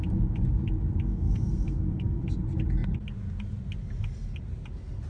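Low road rumble inside a moving car's cabin, with a turn signal ticking about three times a second. The rumble eases about two and a half seconds in.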